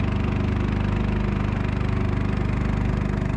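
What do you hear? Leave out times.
Small outboard motor of an aluminium boat running steadily at cruising speed, with the rush of the boat through the water.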